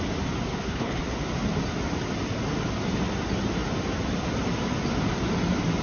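Loud, steady rushing of a waterfall, an even noise with no breaks, loud enough to drown out a voice.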